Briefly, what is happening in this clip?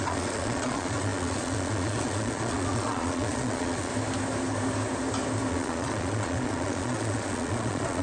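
Sliced onions sizzling steadily as they fry to light brown in hot mustard oil in a kadai. A spatula stirs them, scraping and tapping against the pan in a few short clicks. A steady low hum runs underneath.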